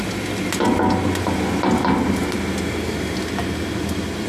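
Sliced onions sizzling steadily in hot oil in a stainless steel pot. A silicone spatula stirs them, scraping and knocking against the pot a few times in the first couple of seconds.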